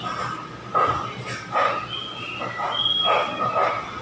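A dog barking, four short barks spaced roughly a second apart, over a faint steady hum.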